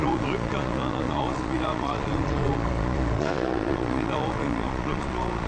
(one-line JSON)
{"title": "berlin: friedelstraße - the city, the country & me: sewer works", "date": "2013-12-05 13:42:00", "description": "excavator loading a truck. site engineer asked me if I performed a noise level measurement - when I said no, he began to explain the works...\nthe city, the country & me: december 5, 2013", "latitude": "52.49", "longitude": "13.43", "altitude": "46", "timezone": "Europe/Berlin"}